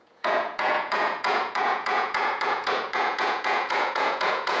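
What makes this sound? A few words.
tapping tool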